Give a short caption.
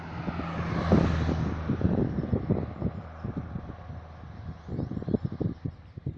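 A motor vehicle passing close by.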